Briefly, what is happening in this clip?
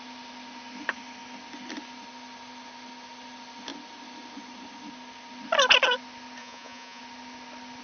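Hot air rework gun blowing steadily at low heat, a constant even hum.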